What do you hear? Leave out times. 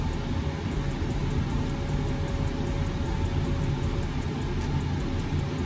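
Steady low background noise with a faint steady hum, level and unchanging throughout, with no distinct sounds standing out.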